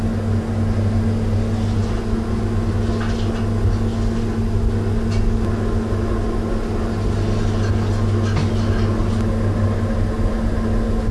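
A steady low hum over a faint hiss, with a few faint ticks here and there.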